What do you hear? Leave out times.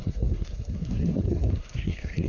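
Lakeside outdoor ambience.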